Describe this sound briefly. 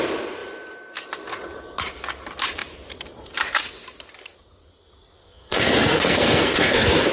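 Rifle shots from a Troy AR-15-style rifle in 5.56 mm.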